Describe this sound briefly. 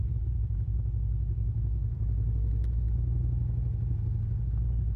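Harley-Davidson motorcycle's V-twin engine running steadily at low speed while riding along a gravel road, with a few sharp knocks.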